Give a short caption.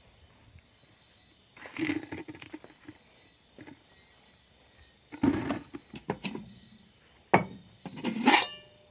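Steady, high-pitched insect chorus with a fast pulsing trill, with scattered short knocks and clatters from handling plastic buckets of caught fish.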